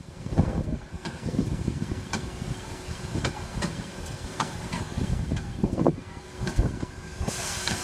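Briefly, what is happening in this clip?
Small kiddie roller coaster train running along its steel track: a steady rumble with a regular clicking of the wheels over the rail joints, and children's voices calling out a couple of times.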